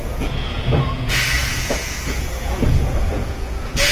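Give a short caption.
Room tone of a large hall heard inside a parked train car: a steady low hum and a hiss that comes and goes.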